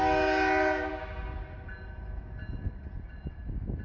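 Diesel locomotive air horn sounding for the grade crossing: a loud multi-note chord that ends about a second in, over a low engine rumble.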